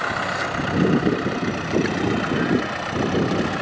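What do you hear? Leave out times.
Kubota M6040SU tractor's four-cylinder diesel engine working hard as the tractor tries to drive out of deep paddy mud, its loudness swelling and easing throughout.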